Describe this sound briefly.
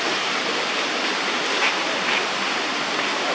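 Steady outdoor background hiss with no clear source.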